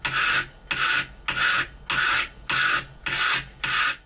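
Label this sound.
file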